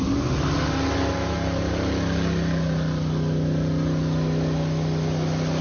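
Airboat's engine and propeller revving up, the pitch rising over about the first second, then running steadily at high power.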